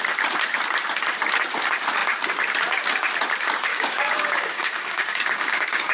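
Audience applauding, many hands clapping steadily, with a voice or two briefly heard near the middle.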